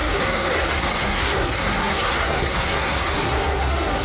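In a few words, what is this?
chainsaw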